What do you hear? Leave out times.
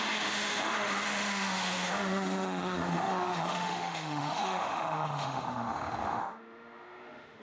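Lada 2105 rally car's four-cylinder engine driven at full throttle, its note climbing and dropping repeatedly with gear changes and lifts for the corners.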